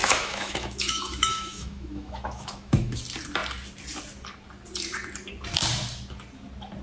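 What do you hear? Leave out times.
Close-miked eating sounds: wet chewing and lip smacks on sticky rice, with a metal spoon clicking and scraping against a foam food box.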